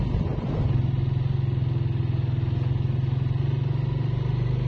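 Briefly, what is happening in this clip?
Honda TMX motorcycle's single-cylinder four-stroke engine running steadily while being ridden along a road.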